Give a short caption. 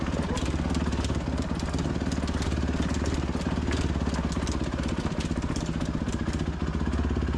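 Dirt bike engine running as the bike is ridden slowly. Its note rises and falls with the throttle a few times.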